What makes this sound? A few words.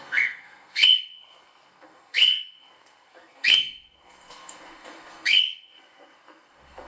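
cockatiel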